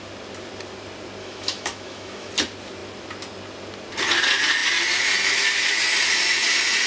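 A few light clicks, then about halfway through a countertop blender switches on and runs steadily at full speed, puréeing chunks of mango with lemon juice into a vinaigrette.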